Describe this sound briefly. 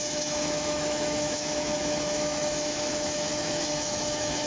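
Four-spindle CNC router running: a loud, steady machine noise with a whine.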